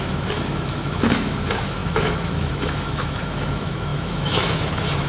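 Metal spoon clicking and scraping against a plastic cup of shaved ice while eating, in scattered light ticks, with a brighter scrape about four and a half seconds in. A steady low hum runs underneath.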